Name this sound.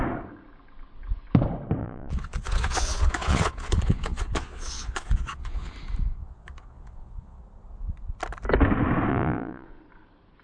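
Nerf blaster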